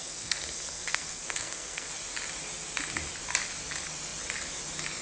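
Aerosol spray-paint can spraying in a steady hiss, with a few faint clicks, until the spray cuts off just before the end.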